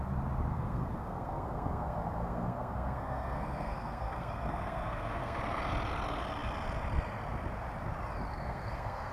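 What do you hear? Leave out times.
A small battery-powered RC car (2S LiPo) driving about on concrete, heard under a steady low rumble like wind on the microphone, with birds chirping on and off and an occasional knock.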